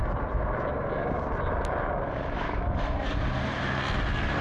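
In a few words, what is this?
vehicle engine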